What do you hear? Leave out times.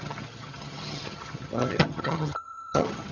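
Handling noise of people walking with bags and luggage: scattered clicks and knocks.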